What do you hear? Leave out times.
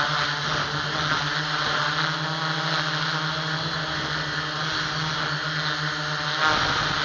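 Onboard audio of an FPV aircraft's motor and propeller running steadily. Under a constant low hum, a higher whine drifts up and down in pitch as the throttle changes.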